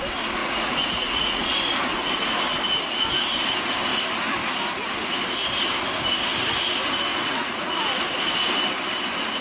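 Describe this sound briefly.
Outdoor crowd chatter, many voices at once with no clear words, running steadily, with thin high squealing tones coming and going over it.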